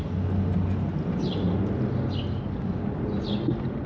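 Steady low hum and hiss inside a parked car's cabin, with a bird outside giving short falling chirps about once a second. Near the end there is one brief short sound.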